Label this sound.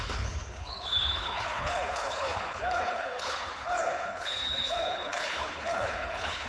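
ball bounce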